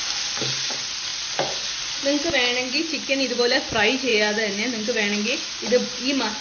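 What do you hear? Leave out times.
Marinated chicken pieces sizzling in hot sunflower oil in a non-stick frying pan, stirred with a wooden spatula.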